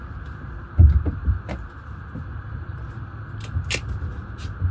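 Hand tools and wires being handled: a dull knock about a second in, then scattered light clicks, two sharper ones shortly before the end.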